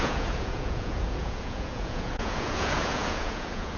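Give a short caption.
Ocean surf.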